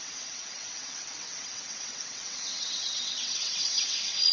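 Birds chirping over a steady rushing noise. The chirping grows louder from about halfway, and quick high calls come near the end.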